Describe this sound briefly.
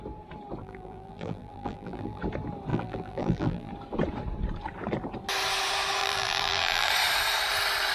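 Light knocks and clicks of a corroded metal exhaust elbow being handled.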